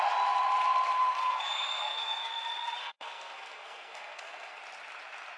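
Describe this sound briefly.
Audience applause in a large arena with sparse stands.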